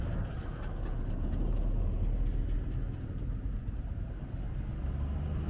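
Highway traffic going by close at hand: a dump truck and a jeepney passing, with engines running and a steady low hum, and a steadier engine drone joining about five seconds in.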